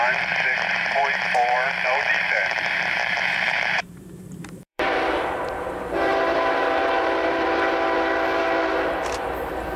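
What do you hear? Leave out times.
Diesel freight locomotive's air horn sounding the grade-crossing pattern, long, long, short, long, as the train approaches the crossing, over the low rumble of the train.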